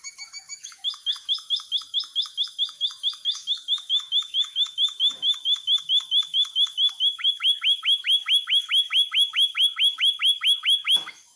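White-headed munia (emprit kaji) singing: a thin high whistle, then a long fast run of short repeated high notes, about four or five a second, growing louder and cutting off abruptly near the end.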